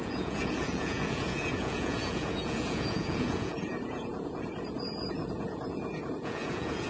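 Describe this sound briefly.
Heavy diesel earthmoving machines working: a hydraulic excavator and a crawler bulldozer, with a steady, deep engine rumble.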